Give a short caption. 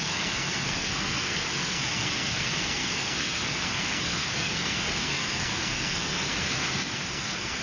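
Mountain stream rushing over rocks.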